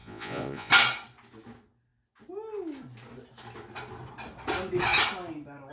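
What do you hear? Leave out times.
Pots, pans and metal cooking utensils clattering and clinking at a stovetop.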